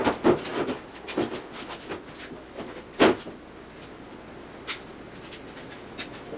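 Large plywood sheet laid down onto a wooden frame: a quick cluster of wooden knocks and thumps as it lands, then single knocks as it is shifted into place, the sharpest about two and a half seconds in and a lighter one near the end.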